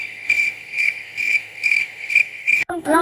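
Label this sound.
cricket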